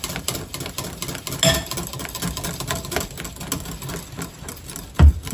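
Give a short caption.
A wire whisk beating egg, sugar and rice oil in a glass bowl until thick, with the wires clicking fast and steadily against the glass.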